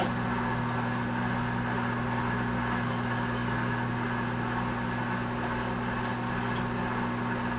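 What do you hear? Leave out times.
A microwave oven running with a steady hum throughout. A few light knocks of a kitchen knife on a plastic cutting board as squid is cut.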